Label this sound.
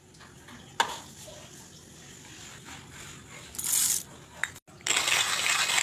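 coffee grinder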